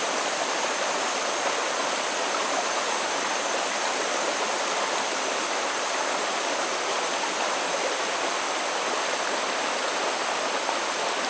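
Shallow rocky stream running steadily over stones and pebbles, a constant even rush of water through small riffles.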